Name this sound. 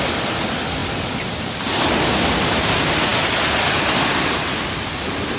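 boat wake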